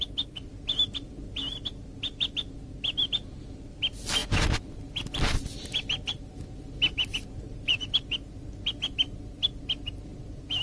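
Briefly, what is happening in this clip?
Duckling peeping over and over, short high peeps, with scattered taps of its bill on the countertop as it pecks at tomato.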